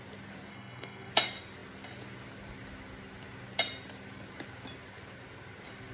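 Ceramic dishes clinking: two sharp, ringing clinks about a second and a half and about three and a half seconds in, then a few fainter ticks, over a steady low hum.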